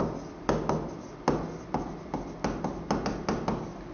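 Stylus writing on an interactive smart board: irregular light taps and short scratches as the letters are written.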